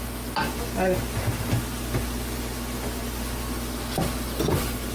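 Wooden spoon stirring stew in a stainless steel sauté pan, knocking against the pan sharply about half a second in and twice near the end, over a faint sizzle from the hot pan.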